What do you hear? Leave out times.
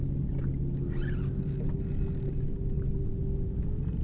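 Wind rumbling on the microphone.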